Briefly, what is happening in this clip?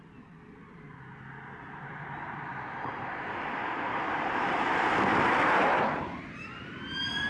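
Marked police car responding on blue lights.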